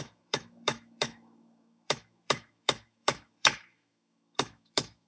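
Hammer striking a nail into the wooden roof of a bird feeder kit: quick, even blows about three a second, in three runs with two short pauses.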